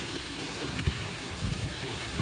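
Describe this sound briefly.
Water trickling and rushing steadily along a kayak's hull as it glides through calm river water.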